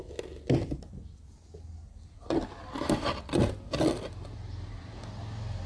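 Sharp metal knocks and clunks of a car alternator being shifted and handled in a bench vise: one about half a second in, then a quick run of four or five near the middle.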